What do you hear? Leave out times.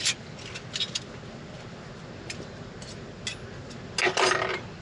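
Metal cutlery being dried by hand and put away, clinking and jangling in short clusters of sharp chinks with quiet pauses between them.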